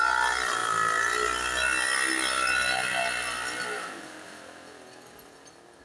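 A motor vehicle's engine running, loud for about four seconds, then fading away.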